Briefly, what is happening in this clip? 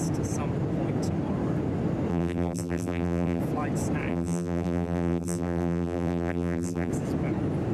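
Steady low rumble of cabin noise in a Boeing 787-9 airliner in flight: engine and airflow noise heard from a seat inside the cabin.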